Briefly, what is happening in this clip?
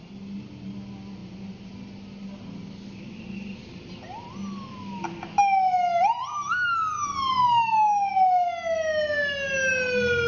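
Siren on a funeral van.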